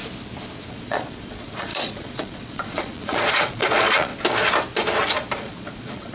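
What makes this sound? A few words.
sewing machine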